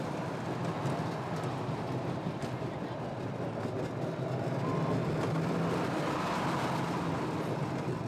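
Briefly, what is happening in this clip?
Roller coaster train running along its track, heard from a rider's seat: a loud, steady rumble of the wheels on the rails.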